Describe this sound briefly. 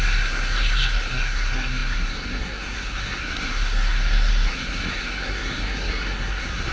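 Motorcycle engine running in city traffic, with wind buffeting the mounted camera's microphone in uneven low rumbles.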